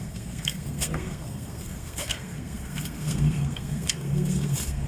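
A crumbly sand-cement chunk being squeezed and broken apart by hand, with gritty crunching and many small sharp crackles as crumbs and sand fall into a metal basin. The crunching is loudest a little before the middle, under a steady low rumble.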